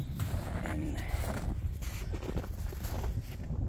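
Wind buffeting the microphone in a steady low rumble, with a few irregular footsteps in snow.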